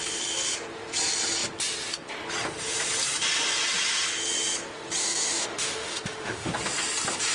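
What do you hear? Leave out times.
Automated screwdriving station with pneumatic fixtures running a cycle.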